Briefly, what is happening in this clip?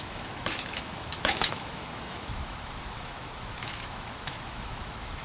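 Scattered sharp clicks and short rattles from a fixed-gear bicycle, with a front disc brake, as it is pivoted on its front wheel on concrete.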